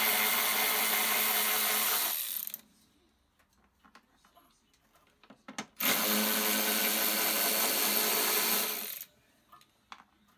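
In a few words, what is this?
power tool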